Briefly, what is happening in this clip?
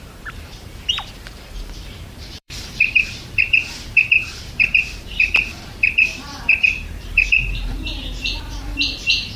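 Female quail calling.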